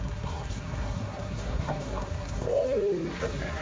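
Steady low rumble of wind and rolling noise on the microphone of a bicycle being ridden in a wheelie. About three seconds in, a voice gives one short call that falls in pitch.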